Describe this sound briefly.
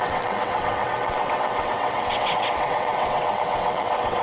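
Model train running along the track, picked up by the camera car riding on it: a steady motor-and-gear hum with a fast, even pulsing and a few faint wheel clicks.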